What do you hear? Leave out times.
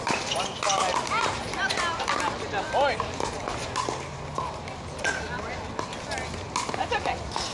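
Plastic pickleballs popping off hard paddles on several courts at once.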